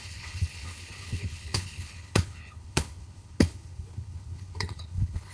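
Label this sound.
hatchet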